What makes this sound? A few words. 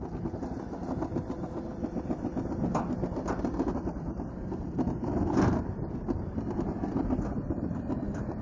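toboggan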